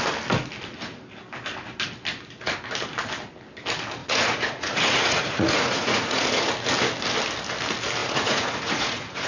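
Clear plastic packet of soft plastic lures crinkling and crackling as it is handled and pulled open, sparse at first and denser and louder from about halfway.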